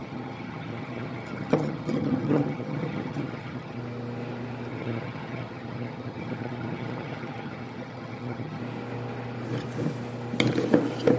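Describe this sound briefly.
Clicks and knocks from two compact Sig pistols, a P290 and a P232, being handled and set down on a table.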